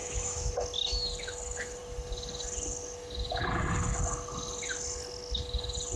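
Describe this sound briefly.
African elephant herd moving through bushes at the water's edge.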